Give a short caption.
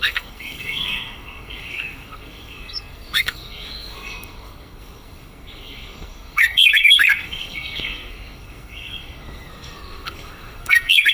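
Red-whiskered bulbul singing short, loud whistled phrases, about seven in all.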